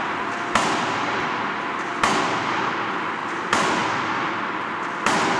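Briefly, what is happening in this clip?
A 16-ton hydraulic closed-die forging hammer striking a red-hot billet in the dies.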